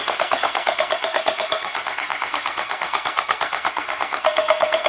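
Electric gel blaster pistol firing on full auto: a rapid, even clatter of about a dozen shots a second from its gearbox and blowback slide, with a steady motor whine beneath.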